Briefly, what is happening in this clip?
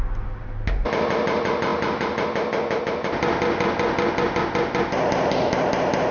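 Paintless dent repair tool tapping down high spots on a steel truck bedside.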